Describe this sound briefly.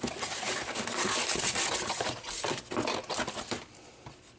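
Cardboard box and plastic packaging being handled and unwrapped: irregular rustling, crinkling and tearing with small clicks and knocks.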